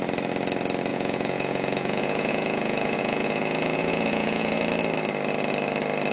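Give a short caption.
DLE 30 single-cylinder two-stroke petrol engine running steadily on a break-in run, turning the propeller of an RC model biplane.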